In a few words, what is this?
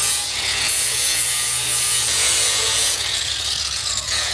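angle grinder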